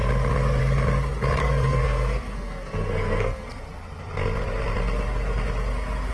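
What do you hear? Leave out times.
Diesel engine of heavy construction machinery working under load, its engine note rising and falling several times as the load comes and goes.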